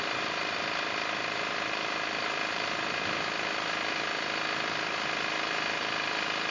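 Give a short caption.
Engine of excavation machinery running steadily at a constant speed, with a steady high tone over it.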